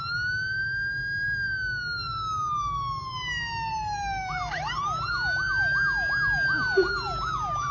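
Emergency-vehicle siren: a long wail that rises quickly and then slowly falls, starting over about four and a half seconds in with a fast up-and-down yelp, about two sweeps a second, over the wail.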